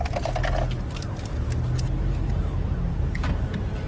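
A car's engine and road noise heard from inside the cabin while it moves slowly: a steady low rumble, with a few light clicks and knocks over it.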